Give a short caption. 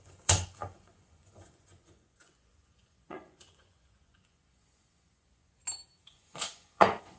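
Hand tools and small metal parts clicking and knocking while the throttle arm mounting bolts are taken off a bank of motorcycle carburetors.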